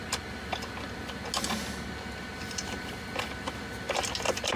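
Small metal clicks and taps of screws and small T-nuts being handled and slid into the slot of an aluminium extrusion, scattered at first, then a quicker cluster of louder clicks about three and a half seconds in.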